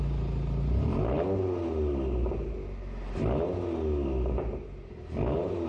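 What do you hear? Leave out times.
Subaru WRX turbocharged flat-four idling steadily through a catless 3-inch turbo-back exhaust with a Killer B header.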